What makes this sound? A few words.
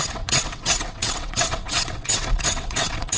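ratchet wrench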